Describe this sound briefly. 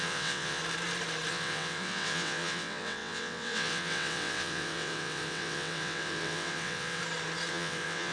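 Countertop blender running continuously, chopping shallots, leek and lemongrass with a little water into a paste. The motor's pitch wavers as the chunks break up.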